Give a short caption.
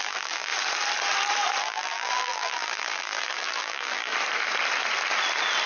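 Crowd applauding, many hands clapping densely and steadily, with a few voices calling out over the clapping.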